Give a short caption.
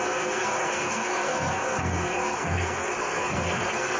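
Handheld shower head spraying water steadily while a dog is rinsed in a shower stall.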